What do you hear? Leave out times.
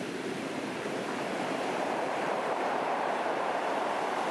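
Heavy sea surf breaking and foaming up a sandy beach: a steady rush of water that swells and ebbs as the waves come in.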